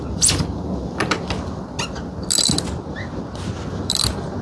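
Socket ratchet wrench clicking in short bursts as a 24 mm socket works the fork cap loose on a motorcycle front fork; the longest, loudest run of clicks comes about two and a half seconds in.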